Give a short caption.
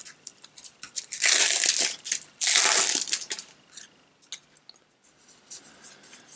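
Plastic shrink-wrap crinkling and tearing as a deck of large game cards is unwrapped.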